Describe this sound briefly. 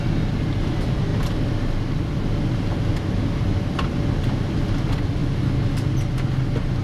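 Steady cabin noise of a Boeing 777-200ER in flight, heard at a window seat beside its Pratt & Whitney PW4090 engine: a deep, even rumble of airflow and engine with a faint steady hum.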